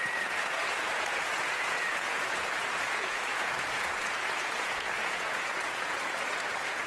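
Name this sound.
audience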